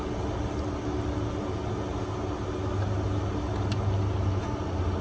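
Steady low mechanical hum from a running motor, even throughout with no knocks or clicks.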